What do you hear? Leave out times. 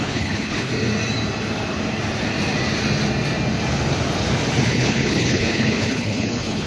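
Double-stack intermodal container train rolling past at track side: a steady rumble and clatter of steel wheels on rail, with thin high squealing tones from the wheels.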